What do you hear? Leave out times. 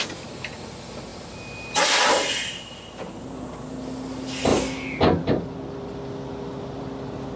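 Diesel engine idling steadily.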